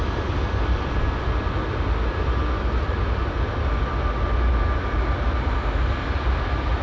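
Boeing C-17 Globemaster III's Pratt & Whitney F117 turbofan engines running at low taxi power as the aircraft rolls slowly past: a steady jet rumble with a thin high whine held on one pitch.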